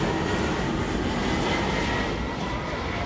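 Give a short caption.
Jet airliner flying overhead: a loud, steady rush of engine noise with a faint whine in it, slowly fading.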